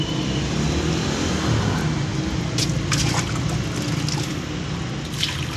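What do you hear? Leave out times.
Liquid trickling over a steady low rumble.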